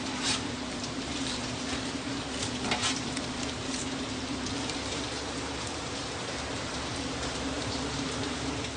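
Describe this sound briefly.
Taiwanese sweet potato balls deep-frying in hot oil: a steady sizzle with scattered crackles and pops, over a steady low hum.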